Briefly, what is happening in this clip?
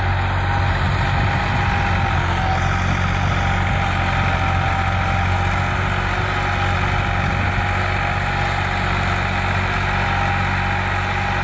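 Massey Ferguson 260 tractor's three-cylinder diesel engine running steadily under load while pulling an eleven-tine cultivator.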